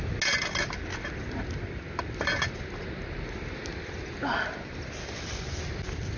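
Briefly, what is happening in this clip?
Stainless steel cooking pot, lid and wire bail handle clinking as the pot is lifted and shifted on a wood campfire to bring it down from high to medium heat. Scattered sharp metal clinks over a low rumble.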